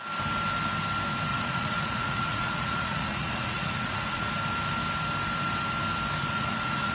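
Pot of slab pork fat boiling hard on a gas stove: a loud, steady rushing noise with a thin, steady whistle above it, starting suddenly just after the start.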